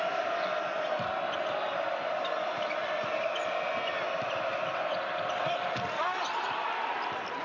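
Basketball arena game sound: a crowd's steady din holding one pitch, which slides upward about five and a half seconds in, over a ball being dribbled and sneakers squeaking on the hardwood court.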